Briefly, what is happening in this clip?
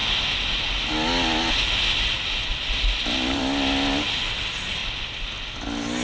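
Dirt bike engine revving up and down in repeated throttle pulses as the bike is ridden over a dirt track, under heavy wind noise on the helmet-mounted microphone.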